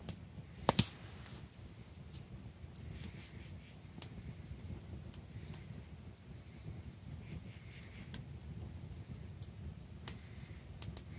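Small wood campfire crackling, with scattered sharp pops and one loud pop about a second in.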